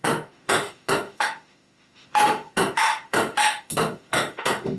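Table tennis rally: a ping-pong ball clicking off paddles and bouncing on the table, about a dozen sharp hits roughly a third of a second apart. Four hits come first, then a short pause, then a louder run of eight.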